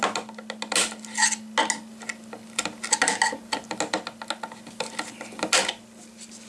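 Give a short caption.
Metal tool scraping, clicking and knocking against a removed car horn's plastic connector housing as the connector is prised off, in irregular clusters of sharp scrapes. A steady low hum runs underneath.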